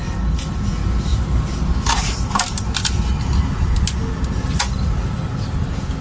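Three-week-old Belgian Malinois puppies moving about on a tile floor: scattered small clicks and scuffs, a cluster of them a couple of seconds in and a sharper one near the end, over a low steady rumble.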